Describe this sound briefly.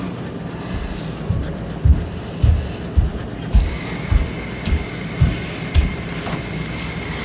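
Wooden pencil drawing on lined paper.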